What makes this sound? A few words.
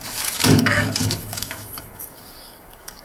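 LED strip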